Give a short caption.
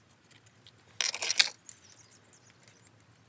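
A bunch of keys jangling and clinking in the hands while a new keychain is fitted onto the key ring.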